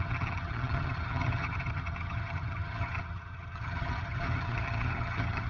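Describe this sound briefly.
Waller-built Briggs & Stratton LO206 single-cylinder four-stroke kart engine running hard through race laps.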